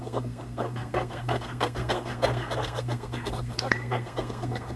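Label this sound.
drawing on paper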